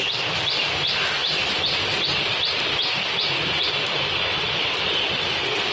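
A bird calling a rapid series of short rising chirps, nearly three a second, which stops about four seconds in, over a steady hiss of rain.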